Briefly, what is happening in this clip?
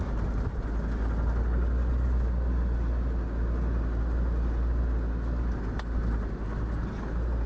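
Land Rover Defender's engine running steadily on a rough mountain track, heard from inside the cabin as a deep, continuous drone.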